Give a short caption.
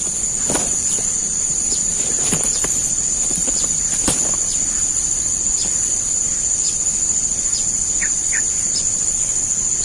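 Steady high-pitched drone of insects.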